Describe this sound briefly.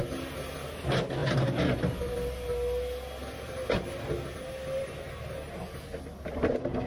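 Komatsu PC500LC hydraulic excavator working: its diesel engine runs under load with a steady whine, and the bucket and linkage give several sharp knocks as it digs into rock and earth.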